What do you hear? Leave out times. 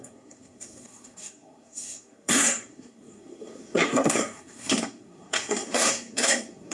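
Dishes and cutlery being handled in a kitchen: irregular clinks and clatters of crockery and metal.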